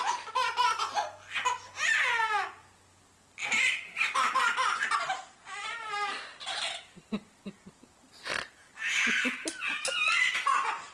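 Baby belly-laughing in repeated bursts, with squealing, falling and quavering laughs and short breaks between them.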